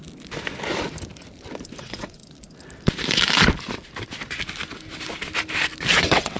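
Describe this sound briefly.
Rustling of fabric and clothing.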